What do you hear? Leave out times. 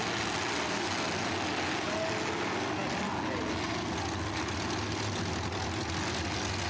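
Several full-size demolition derby cars' engines running together, revving up and down as the cars accelerate and back off.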